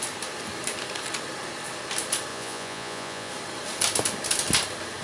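Light clicks and plastic rustling as nylon cable ties are handled and threaded around a fan motor's stator coil, with a small cluster of clicks about four seconds in, over a steady background hiss.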